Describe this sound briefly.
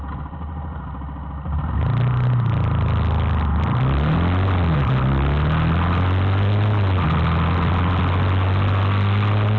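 Daelim Roadwin 125 cc motorcycle engine heard from an onboard camera while riding.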